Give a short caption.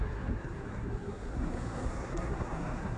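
Wind buffeting the microphone: a loud, uneven low rumble.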